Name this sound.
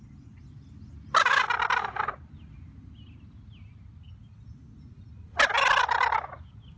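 turkey call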